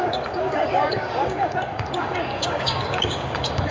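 A basketball being dribbled on a hardwood court, with repeated sharp bounces and short squeaks of sneakers on the floor as players move on offense and defense.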